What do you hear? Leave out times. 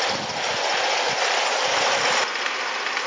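Gauge 1 live-steam model of a BR Standard Class 4MT 2-6-4 tank locomotive running close by with a train, with rapid mechanical clatter and exhaust beats from the engine and wheels on the track.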